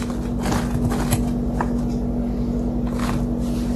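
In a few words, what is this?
room hum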